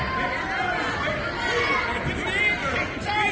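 Several spectators' voices overlapping: chatter and calls from the crowd in a gymnasium, with no one voice standing out.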